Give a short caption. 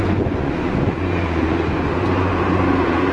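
A steady low machine hum: a strong drone with several held tones above it over an even hiss, starting abruptly and running unchanged.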